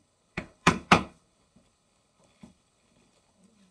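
Mallet striking a small round hand punch down through leather: three sharp knocks in quick succession about a second in, then a couple of faint taps.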